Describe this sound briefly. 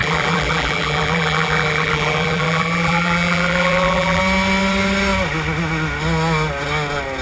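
Racing kart engine heard onboard at full throttle, its pitch climbing steadily along the straights and dropping sharply under braking for the corners, lap after lap.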